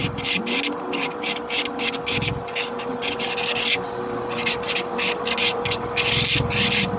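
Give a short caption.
Black felt-tip marker drawing on a canvas panel: faint scratching in many short strokes as it traces outlines.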